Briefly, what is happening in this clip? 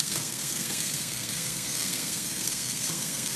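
Fried rice sizzling steadily in a frying pan as it is stirred and turned with a spatula.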